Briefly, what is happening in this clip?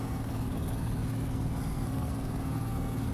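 Fishing boat's engine running steadily under way, a loud constant drone with the rush of wind and sea over it.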